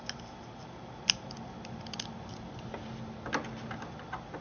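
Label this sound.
LEGO bricks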